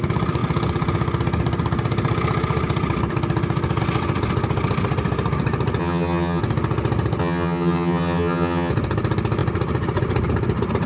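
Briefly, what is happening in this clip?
Small gasoline boat engine running steadily, its note shifting slightly a couple of times.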